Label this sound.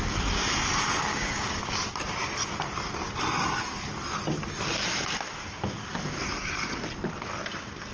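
ice skates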